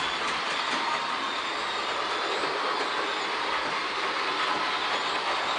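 HO-scale model trains, among them a Jouef 141 R locomotive, running on the layout's track: a steady whirr of small electric motors and wheels rattling on the rails.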